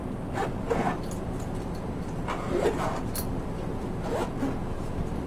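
Several short bouts of rustling and scraping close to the microphone, as a person moves about and handles things, over a steady low hum.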